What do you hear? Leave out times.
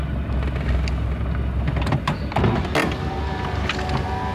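A car running, heard from inside the cabin as a steady low rumble.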